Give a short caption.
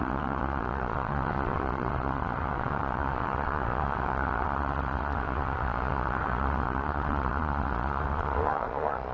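Delta Boeing 757-200 twin-engine jet taking off at full thrust.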